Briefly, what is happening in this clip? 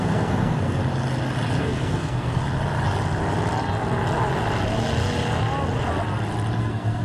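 Several demolition derby cars' engines running hard in the arena, revving up and down over a dense, steady din.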